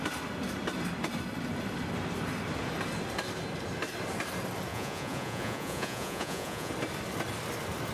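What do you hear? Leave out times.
Freight train of empty flat wagons rolling past, a steady loud clatter of wheels clicking over the rail joints.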